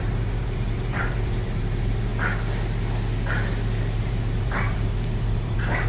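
Crawler crane's diesel engine running steadily with a deep hum. Over it, a short high chirp repeats about every second and a quarter, six times.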